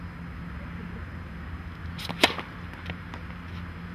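Tennis serve: a quick racket swing ending in one sharp strike of the strings on the ball about halfway through, followed by a couple of fainter ticks, over a steady low hum.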